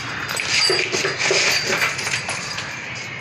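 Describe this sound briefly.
Bully Kutta dog whining in short, high whimpers, some bending in pitch.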